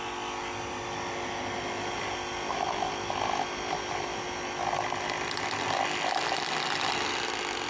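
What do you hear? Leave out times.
Homemade centrifugal fan driven by a high-RPM 12-volt motor, running at full speed with a steady, noisy whine made of many tones.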